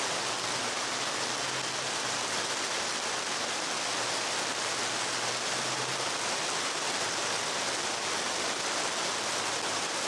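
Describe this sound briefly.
Heavy tropical rain pouring down steadily, a dense unbroken hiss of rain striking the ground.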